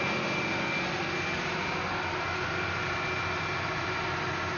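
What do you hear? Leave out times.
John Deere tractor's diesel engine running steadily, with a thin high whine over it that comes and goes.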